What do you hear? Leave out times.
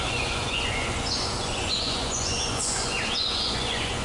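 Many songbirds chirping and trilling in quick, overlapping short calls, over a steady low background rumble.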